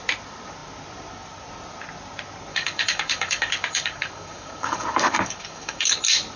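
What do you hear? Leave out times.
Hand-tool handling on a drill-press feed handle: runs of quick, small metallic clicks as an open-end wrench works the nut on the handle's red grip, with a few louder knocks in between.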